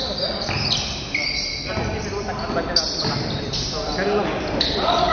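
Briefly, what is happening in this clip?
Indistinct players' voices and calls through a live basketball game in a large gym, with a basketball bouncing on the hardwood court.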